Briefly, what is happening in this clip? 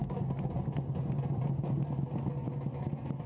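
Afro-Brazilian drum ensemble playing: surdo bass drums give a steady deep tone under many rapid, sharp stick strikes.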